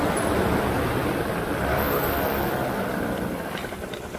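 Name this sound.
paramotor engine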